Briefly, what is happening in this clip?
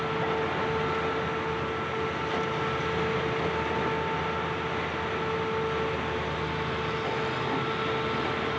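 High-reach demolition excavator running steadily, a constant whine at one pitch over its engine noise as the attachment works through concrete slabs and corrugated metal decking.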